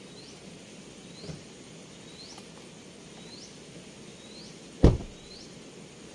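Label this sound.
car door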